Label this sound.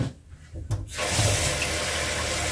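water tap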